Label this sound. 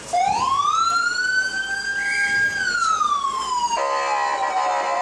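siren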